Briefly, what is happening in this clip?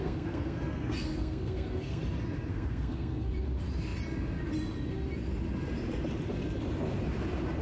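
Canadian National double-stack container freight train rolling past: a steady rumble of well-car wheels on the rails, with a few sharp clicks along the way.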